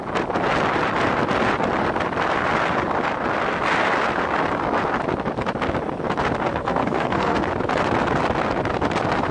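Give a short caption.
Strong wind buffeting the microphone.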